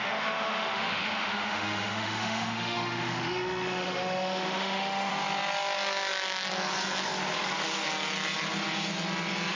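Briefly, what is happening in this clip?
A pack of compact stock cars, a Honda Civic among them, racing on a paved oval. Several engines run at once, their revs rising and falling as the cars pass and overlap.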